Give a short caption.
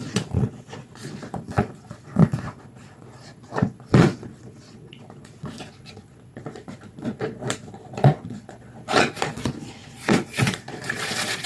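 A cardboard box being handled and opened.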